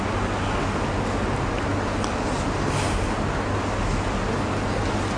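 Steady low rumble with a hiss above it, a constant loud background noise.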